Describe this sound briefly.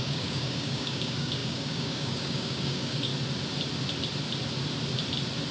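Geiger counter clicking at random intervals as it counts radiation, the faint clicks coming irregularly over a steady hiss.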